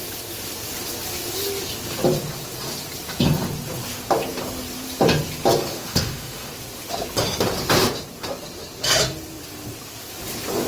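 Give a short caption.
Restaurant kitchen clatter: dishes, pots and cutlery knocking and clinking at irregular intervals over a steady hiss.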